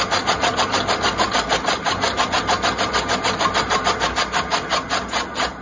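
Electric chaff cutter's flywheel blades chopping dry fodder stalks in a fast, even rhythm of blade strokes. Near the end the strokes space out and fade as the machine slows down.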